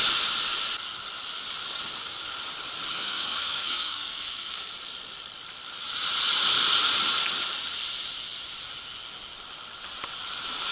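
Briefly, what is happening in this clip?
Small waves breaking at the shore and washing up and back over a shingle beach.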